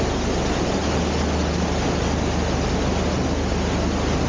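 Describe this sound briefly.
Water gushing into a narrowboat lock chamber through the open gate paddles as the lock fills: a loud, steady rush of water, with a faint low hum underneath.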